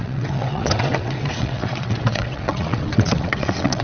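Ball hockey play: sticks clacking and the ball knocking on a hard court, a string of irregular sharp clicks over a steady low hum.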